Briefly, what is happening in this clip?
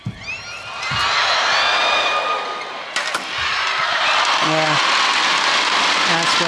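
Badminton arena crowd chattering.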